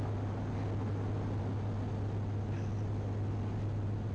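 Airliner cabin noise from a passenger seat: the engines' steady, loud drone with a constant low hum.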